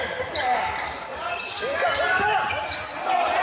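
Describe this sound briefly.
Live basketball game sound on an indoor court: a ball dribbling, with players' shouts echoing in the gym.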